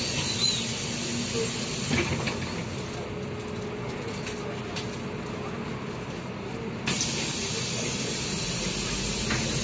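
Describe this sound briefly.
MAZ-203 city bus heard from inside, its engine running low and steady, with two long hisses of compressed air from the bus's pneumatic system.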